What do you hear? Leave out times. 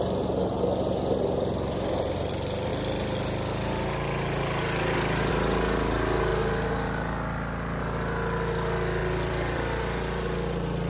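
1978 John Deere 316 garden tractor's freshly rebuilt Onan twin-cylinder engine running steadily as the tractor is driven across the pad. Its note shifts with throttle and load.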